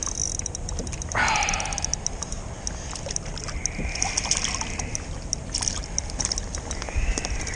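A hooked crappie splashing and thrashing at the surface beside a kayak as it is reeled in, with water sloshing against the hull. There are a few sharp knocks near the end as the fish is lifted aboard.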